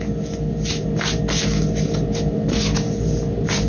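A stack of cards being shuffled by hand: faint, irregular papery flicks and slides as the cards are worked through.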